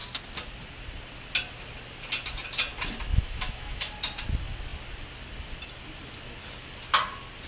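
Scattered metallic clicks and clinks of hand tools and steel parts on the frame and mould of a concrete block moulding machine being assembled, with two dull thumps about three and four seconds in.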